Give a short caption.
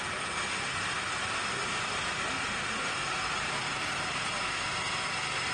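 Fire truck's engine running steadily at pump speed while it drives the roof-mounted water cannon, a constant loud drone with no let-up.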